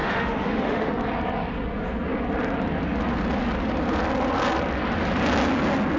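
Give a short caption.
Single-engine F-16 fighter jet running with its afterburner lit through a tight, high-g turn: a loud, continuous jet roar with a sweeping, phasing tone.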